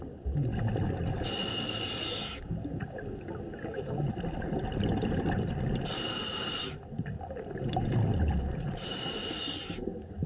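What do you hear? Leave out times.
Scuba diver breathing through a regulator underwater.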